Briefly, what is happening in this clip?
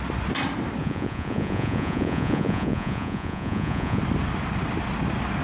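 International DT466 inline-six turbo diesel running steadily, powering the PTO hydraulics as the cable-reel arm lifts the reel.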